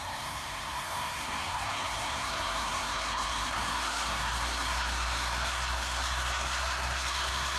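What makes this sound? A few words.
jet engine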